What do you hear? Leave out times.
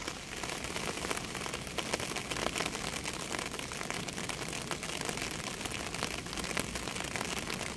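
Steady rain: an even hiss of falling water with many small drop ticks, and a few louder, sharper drop hits standing out now and then.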